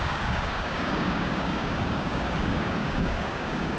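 Small waves washing and breaking on a sandy shore in a steady wash of surf, with wind buffeting the microphone in an uneven low rumble.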